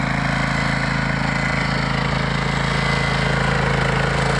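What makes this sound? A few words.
lawn mower engine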